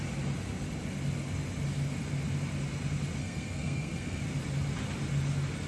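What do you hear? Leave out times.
Steady low mechanical hum of workshop machinery.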